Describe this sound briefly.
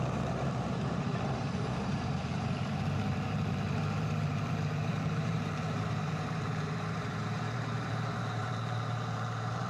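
International Harvester farm tractor's diesel engine running hard under full load while it drags a weight-transfer pulling sled.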